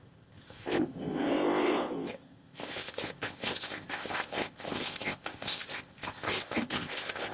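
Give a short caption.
Slime being pressed and squeezed by hand in a bowl: rapid wet squishing with crackling and popping.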